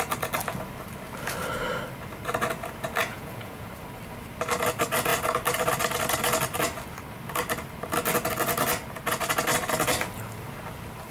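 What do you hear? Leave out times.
Small file rasping back and forth on carbon composite around a wiring connector, in several bursts of quick strokes with short pauses.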